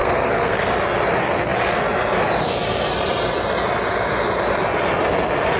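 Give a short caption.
Handheld gas torch flame hissing steadily as it is swept over freshly poured epoxy glaze coat to pop the air bubbles, swelling and easing as the flame moves.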